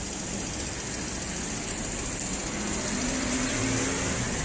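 Street traffic: a motor vehicle's engine running, growing louder with a low tone about three seconds in, over a steady low rumble.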